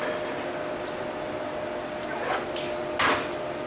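Steady hum from the onboard equipment of a stationary JR 183 series electric express train, with one sharp knock about three seconds in.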